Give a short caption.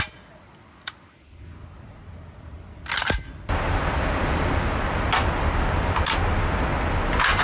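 Sharp metallic clicks and clacks of a Kalashnikov KP-9's action being handled.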